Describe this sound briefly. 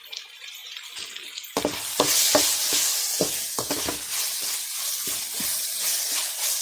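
Chopped onions and curry leaves frying in oil in a metal pot, with a sizzle.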